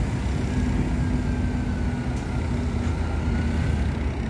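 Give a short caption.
Heavy crane engine running steadily with a low hum, while a shuttering panel is being lifted.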